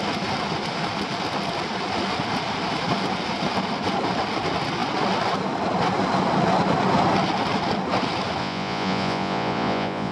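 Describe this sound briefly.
Wind rushing over the microphone and road noise from a Honda Pan-European ST1100 motorcycle riding downhill.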